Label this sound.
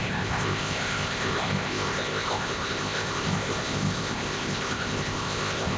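car engine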